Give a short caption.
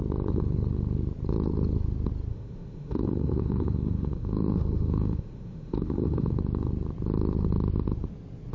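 Tabby-and-white domestic cat purring close to the microphone.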